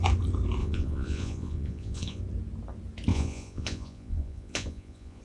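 A person chewing potato chips with the mouth closed: faint, irregular crunches and clicks spaced about a second apart.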